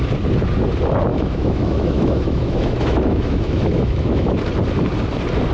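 Wind buffeting the microphone of a scooter-mounted camera while riding, steady throughout, over the low rumble of the scooter and its tyres on a rough dirt road.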